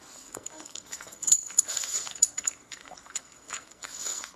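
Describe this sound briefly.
A pug close to the microphone making many short, irregular noisy sounds, with scattered clicks.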